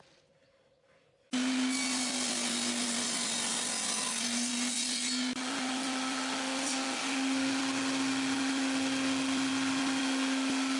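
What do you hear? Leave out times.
Table saw running with a steady hum and cutting small wooden blocks and strips several times.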